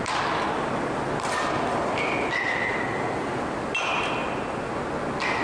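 Baseball bats striking balls in batting cages: about six sharp pings over a few seconds, several ringing briefly, over a steady hall noise.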